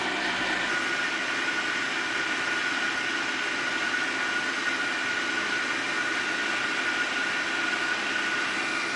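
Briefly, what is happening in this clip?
Philco countertop blender running at a steady speed, its motor whining as the blades blend milk, cupuaçu pulp and sugar into a thick smoothie.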